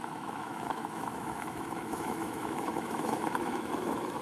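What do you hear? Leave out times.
A car's engine running and its tyres rolling on a gravel driveway, growing louder as the car approaches.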